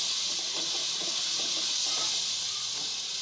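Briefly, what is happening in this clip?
Chopped tomatoes frying in hot oil in a kadhai, giving a steady sizzling hiss as they are stirred with a spatula.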